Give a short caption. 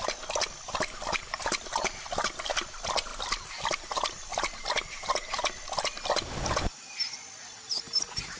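Puppy eating from a bowl.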